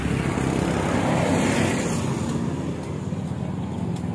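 Steady road traffic noise from passing motor vehicles, swelling slightly around the middle.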